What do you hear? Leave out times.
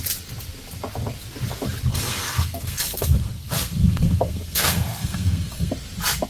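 Irregular clinks and knocks of metal objects being handled, like pots, pans and utensils.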